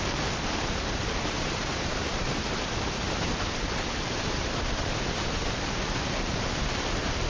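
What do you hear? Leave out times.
A Hunter low-profile ceiling fan running fast, heard as a steady, even whoosh of moving air.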